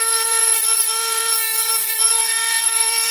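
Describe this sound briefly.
A Dremel rotary tool with a cut-off wheel, whining steadily at high speed as it cuts and trims thin sheet metal.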